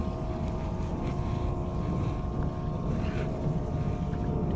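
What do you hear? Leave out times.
A boat's engine running steadily: a constant low rumble with a steady hum.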